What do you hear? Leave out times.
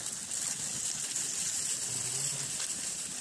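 A flock of sheep on the move: a steady rustling hiss of many hooves trampling through grass and soil.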